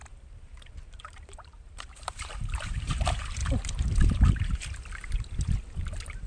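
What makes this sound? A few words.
wind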